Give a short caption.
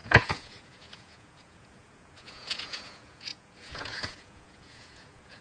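A hardcover journal being handled and leafed through: a few taps and knocks on the cover as it is opened.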